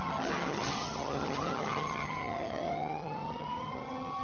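A loud impact about half a second in, then a police car siren wailing, its pitch dipping and then climbing slowly.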